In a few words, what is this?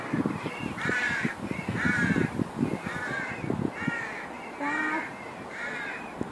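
crow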